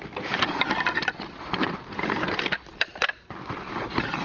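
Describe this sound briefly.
A backpack zipper being pulled open and gear rustling and clattering as wooden poles are drawn out of the pack.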